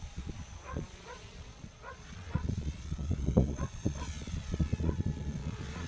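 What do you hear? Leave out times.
Blade Fusion 360 electric RC helicopter in flight overhead: a steady high whine from its motor and rotor, swelling and fading several times as it moves around the sky. Gusts of wind rumble on the microphone.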